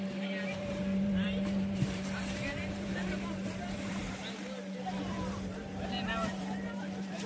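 A steady low hum from an unseen source, with the voices of people bathing in the water over it.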